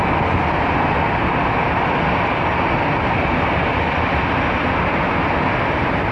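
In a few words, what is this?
jet engine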